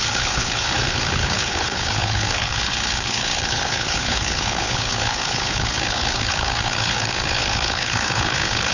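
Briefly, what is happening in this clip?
Corded Rapala electric fillet knife running, its reciprocating blades buzzing as they slice a fillet off a fish.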